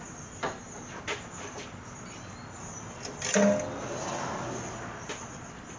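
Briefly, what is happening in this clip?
Scattered light clicks and knocks of hand work on metal car parts.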